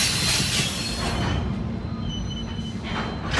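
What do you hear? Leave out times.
Freight cars, tank cars and covered hoppers, rolling past at track level, their steel wheels squealing against the rail over a rumble.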